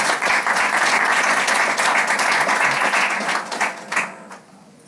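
Audience applauding, a dense patter of many hands clapping that dies away about four seconds in.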